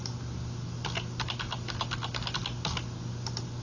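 Typing on a computer keyboard: a quick run of keystrokes through the middle as a password is entered, with a few separate clicks before and after, over a steady low hum.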